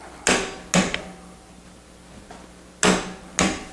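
Torque wrench on an AR castle nut wrench clicking as it reaches its set torque, signalling the castle nut is torqued down. Two pairs of sharp metallic clicks, each pair about half a second apart, the second pair coming a couple of seconds after the first.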